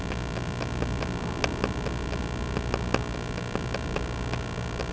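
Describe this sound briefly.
A steady hum made of several fixed tones.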